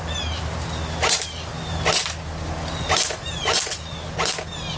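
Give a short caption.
Airsoft G36 rifle firing single shots on semi-auto, each a sharp snap. There are about thirty shots at an uneven pace.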